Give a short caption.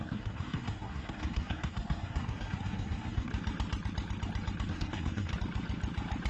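Engine of a stationary water-pump set starting and running with a rapid, even chugging.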